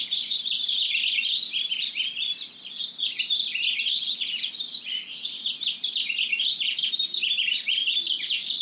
SMIP RANCH, D.R.A.P., San Mateo County, CA, USA - Waking with the Birds
Early morning bird activity between row of pines and the artist's barn.
9 June 2014, 05:00